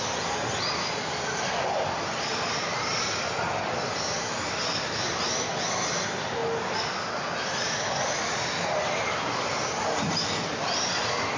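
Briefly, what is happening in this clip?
Several electric RC off-road race cars running together, their motors whining and gliding up and down in pitch over and over as they speed up and slow down around the track.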